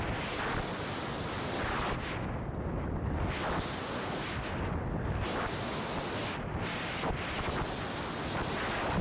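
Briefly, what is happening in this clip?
Wind buffeting the microphone of a camera carried down a ski slope: a loud, rough rumble.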